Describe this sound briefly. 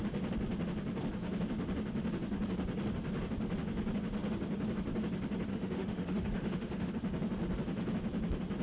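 GWR 4575-class 'Small Prairie' 2-6-2T tank engine No. 5521 (running as L.150) working hard as a banker: a fast, unbroken run of loud exhaust beats from its chimney, heard close up, with the clatter of the train running at speed.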